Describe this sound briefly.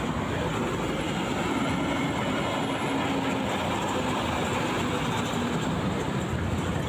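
Heavy tanker semi-trucks passing at close range: a loud, steady rumble of diesel engines and tyre and trailer noise.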